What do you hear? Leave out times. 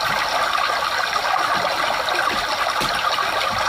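Shallow creek flowing over rocks: a steady, faint rushing and trickling of water, with occasional small splashes.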